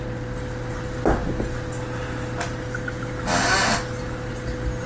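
A steady electrical hum and hiss throughout, with a single sharp knock about a second in and a short breathy hiss of air about three and a half seconds in.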